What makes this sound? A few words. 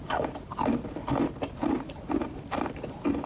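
chewing chalk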